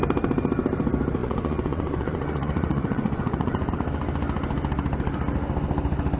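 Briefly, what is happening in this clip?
An engine running steadily with a low, even drone.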